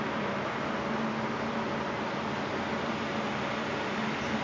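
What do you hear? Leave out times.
Steady street background noise.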